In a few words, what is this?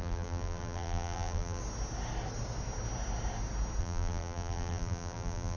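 traffic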